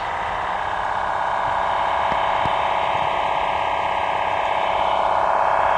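Handheld ham radio transceiver receiving a signal: a click as the squelch opens, then a steady, buzzy tone through its small speaker.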